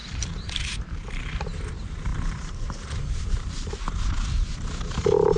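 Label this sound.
cat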